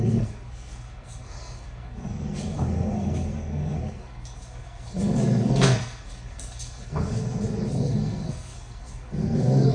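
Dogo Argentinos play-growling in low bouts of one to two seconds, five times, while tugging at a rope toy, with a sharp click about five and a half seconds in.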